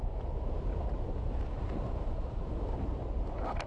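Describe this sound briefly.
Steady rush of wind over a GoPro's microphone on a hang glider in flight, gliding in low on landing approach.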